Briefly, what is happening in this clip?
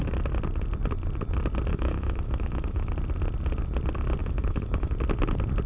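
Diamond DA20-C1's four-cylinder Continental IO-240 engine running steadily at low taxi power, a constant low rumble heard from inside the cockpit.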